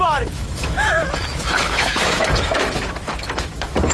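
A young woman crying out and sobbing in pain, her voice wavering up and down for about the first second, followed by scuffling noises with scattered clicks and knocks.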